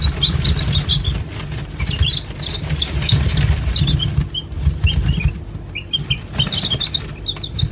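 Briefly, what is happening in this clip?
Newly hatched chicken chicks peeping: many short, high peeps in quick overlapping flurries with brief lulls, over a low steady rumble.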